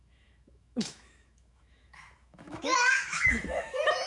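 Loud laughter breaking out about two and a half seconds in and continuing, after a mostly quiet stretch broken by one short vocal sound about a second in.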